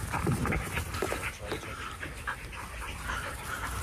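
Dogs panting, with a few short irregular sounds, the loudest about two-thirds of half a second in.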